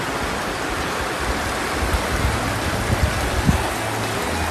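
A rocky mountain creek rushing over rapids in a steady wash of water noise. Some low rumble with a few thumps comes in from about one and a half seconds in.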